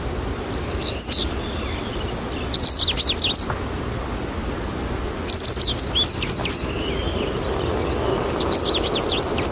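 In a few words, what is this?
songbird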